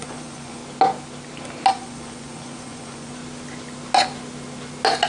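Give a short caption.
Metal spoon clinking and scraping inside a tin can, scooping out canned peach slices into a glass baking dish.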